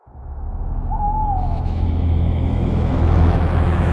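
A low steady drone fading in, with an owl hooting once, a short call that dips slightly in pitch, about a second in.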